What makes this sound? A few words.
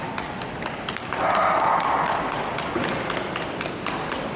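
footsteps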